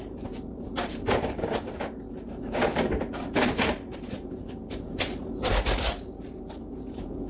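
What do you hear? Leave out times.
Cordless drill backing out cabinet hinge screws in short bursts of whine.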